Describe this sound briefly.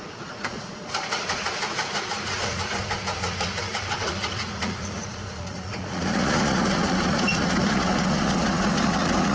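Komatsu PC200 hydraulic excavator's diesel engine running under load as it works.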